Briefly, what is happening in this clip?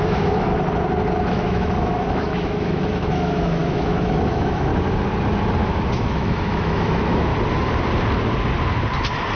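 Onboard sound of a rental kart's small engine running hard, its pitch rising and falling with the throttle through the corners.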